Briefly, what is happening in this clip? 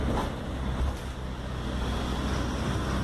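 Mercedes-Benz OF-1721L city bus under way, heard from inside: a steady low engine drone under road noise.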